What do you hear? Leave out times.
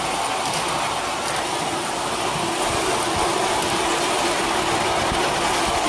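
Miniature railway train running along its track, heard from on board: a steady running noise with a low hum and scattered short clicks from the wheels on the rails.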